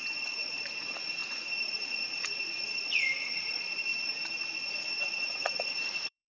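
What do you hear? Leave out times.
Outdoor ambience: a steady high-pitched insect drone.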